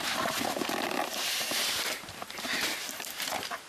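Cardboard shipping box being handled and its flaps pulled open by hand: faint rustling and scraping, with a couple of light clicks about three seconds in.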